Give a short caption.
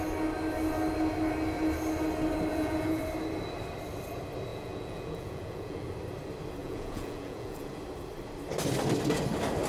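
Passenger train running at speed, heard from its open doorway: a steady rumble of wheels and wind.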